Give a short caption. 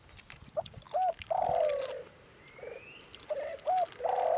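Doves cooing over and over, short hooked coos alternating with longer drawn-out ones, with a few sharp clicks mixed in.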